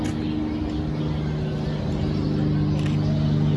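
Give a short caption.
A motor or engine running with a steady low hum.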